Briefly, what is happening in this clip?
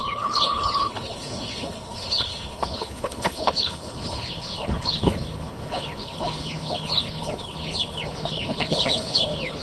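Chickens foraging, a Marans rooster and a hen, giving occasional calls.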